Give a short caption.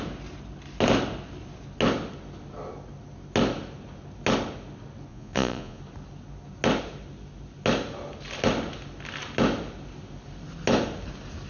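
Fireworks bursting.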